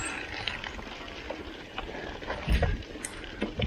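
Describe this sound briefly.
Mountain bike riding down a bumpy dirt singletrack: tyres on dirt and the bike rattling, with many sharp knocks over bumps and low rumbling surges.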